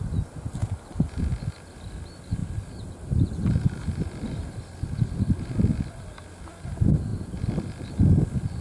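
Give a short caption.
Uneven low rumbling of wind on the microphone, coming in gusts with a few louder thumps.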